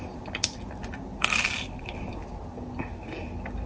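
A person chewing a bite of toast with the mouth closed, with a few faint crunches, the clearest about one and a half seconds in.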